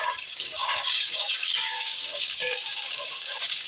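Sliced onions and green bell pepper strips sizzling and crackling in a little hot oil in a nonstick pan while being stirred with a wooden spoon, with one sharp click about three and a half seconds in.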